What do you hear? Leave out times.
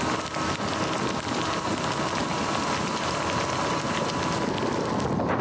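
Sur-Ron electric dirt bike riding on wet pavement: steady wind noise on the microphone and tyres hissing through water, with a steady whine from the electric drive.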